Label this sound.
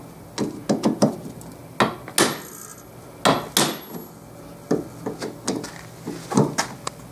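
impact screwdriver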